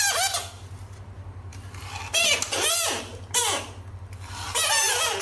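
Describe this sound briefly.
Frog screaming.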